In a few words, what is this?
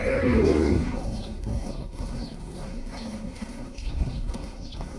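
cattle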